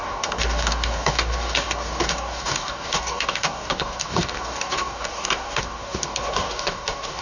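Irregular light clicks and scratches of a kitten's claws catching and scraping on a looped carpet as it wrestles and kicks at a hand, several clicks a second. A low rumble for about two seconds near the start.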